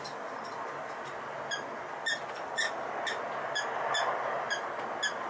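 African grey parrot giving a series of eight short, sharp beeps, about two a second, starting about one and a half seconds in. The parrot is known to mimic beeps like an alarm.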